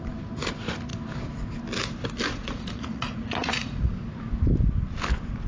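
Knife cutting through a durian's tough spiky husk on a wooden cutting board: a series of sharp cracks and crunches, with a louder low thump about four and a half seconds in as the husk is split open.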